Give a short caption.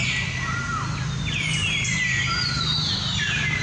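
Birds calling in the forest canopy: many short, falling chirps, repeated over and over, over a faint low hum.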